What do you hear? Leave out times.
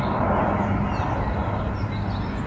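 A plane flying overhead.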